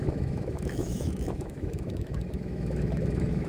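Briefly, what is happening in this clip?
Boat motor running steadily at trolling speed, with wind rumbling on the microphone and a few brief gusts of hiss.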